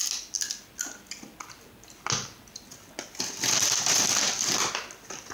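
Doritos tortilla chip crunched between the teeth in a few short crackles, then a chip bag crinkling for about a second and a half as a hand goes into it.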